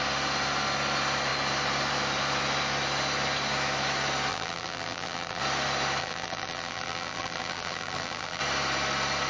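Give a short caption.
Forklift engine running steadily while the rotating paper roll clamp attachment is worked.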